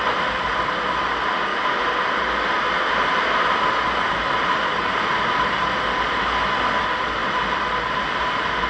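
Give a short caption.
Steady rush of air around the canopy of a Zugvogel 3a glider in flight.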